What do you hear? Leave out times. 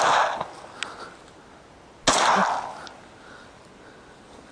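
Three shotgun shots.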